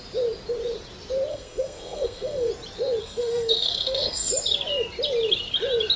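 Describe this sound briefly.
Dawn chorus of wild birds.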